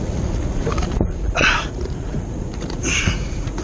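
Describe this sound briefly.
Wind rumbling on an action camera's microphone out on open water, broken by a few sharp knocks and short hissing noises as a caught giant trevally is handled aboard a kayak.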